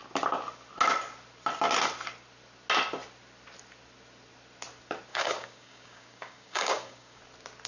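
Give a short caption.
Hands kneading and pressing a soft green slime.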